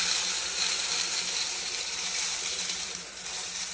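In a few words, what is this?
vacuum cleaner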